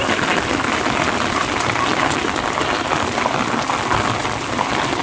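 Steady rain falling on a wet paved road and the leafy plants beside it, an even hiss with scattered drop ticks.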